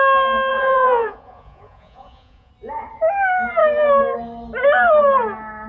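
A dog howling: one long held howl that sags in pitch as it ends, then, after a pause of about a second and a half, two more wavering howls, the last rising and then falling away.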